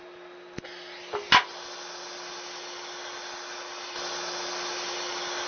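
Handheld gas torch: two sharp clicks about half a second in, then its flame hissing steadily, getting louder about three and a half seconds in. The flame is heating a steel crankshaft timing gear so that it expands enough to slide onto the crank.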